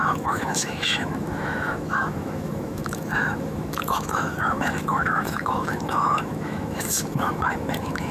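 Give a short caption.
Soft whispered talking, with sharp hissing s-sounds throughout.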